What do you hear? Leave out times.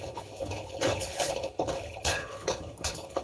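A metal ladle scraping and clanking against a steel wok in irregular strokes while stirring whole garlic cloves, shallots and red chillies as they dry-roast, the wok ringing after the sharper strikes.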